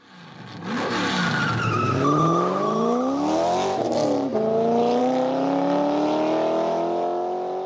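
A motor vehicle engine revving. Its pitch sweeps down and up over the first few seconds, then climbs slowly and steadily.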